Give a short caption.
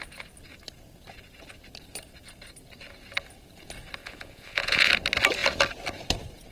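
Handling noises from fishing tackle as a caught fish is held and unhooked by hand: a run of small clicks and rattles.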